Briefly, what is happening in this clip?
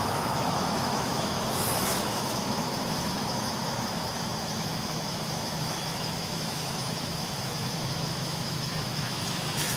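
A motor engine running steadily with a low hum.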